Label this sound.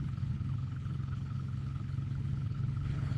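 engine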